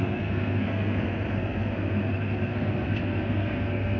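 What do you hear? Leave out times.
Combine engine and engaged corn head running steadily, a low even mechanical hum heard from inside the cab. This is a test run of a corn head that has sat unused for a year, checking that nothing is locked up.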